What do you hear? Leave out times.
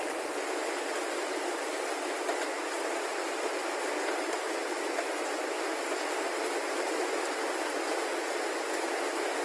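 Heavy rain falling steadily: an even, unbroken hiss of downpour.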